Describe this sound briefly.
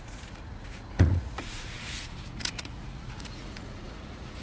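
Scattered knocks and thumps from a car's door and interior being handled.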